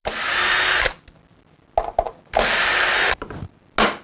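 Two faint, short bursts of a power drill whirring, each with a rising whine as it spins up, and a few light clicks between them. A sharp mallet tap on the enclosure follows at the very end.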